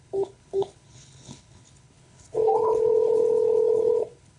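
Phone placing a call on speaker: two short beeps in quick succession, then about two seconds later a steady ringing tone lasting under two seconds as the call rings out.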